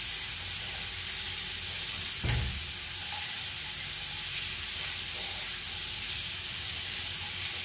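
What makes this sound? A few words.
frying food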